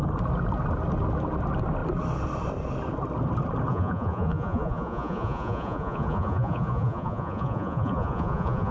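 Muffled, steady underwater rumble picked up through a waterproof action-camera housing, mixed with the bubbling of a scuba diver's regulator exhalations.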